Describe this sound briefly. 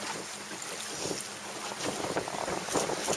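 Wind buffeting the microphone on a small boat at sea, with water splashing and slapping irregularly and a low steady hum underneath.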